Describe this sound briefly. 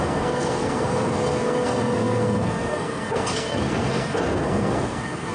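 Göpfert Boxmaker SRE 2Z box-making machine running, a steady mechanical whine under irregular knocks and clatter as cardboard sheets are fed along its roller conveyor.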